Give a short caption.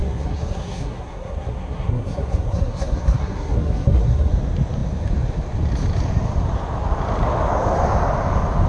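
Wind buffeting the microphone of a camera on a moving bicycle, with cars passing on the highway beside the bike path.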